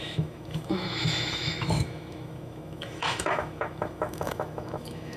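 Plastic slotted spoon scraping and tapping grated ginger pulp in a stainless-steel mesh strainer while straining ginger tea: light scrapes and clicks, with a couple of sharper knocks about three seconds in.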